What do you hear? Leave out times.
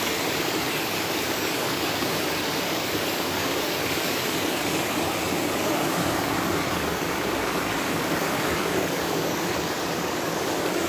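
A rocky mountain stream rushing over stones and small cascades: a steady, even rush of water.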